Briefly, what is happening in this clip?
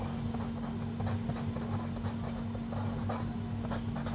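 Felt-tip pen writing on paper: faint scratching strokes as words are written out by hand, over a low steady hum.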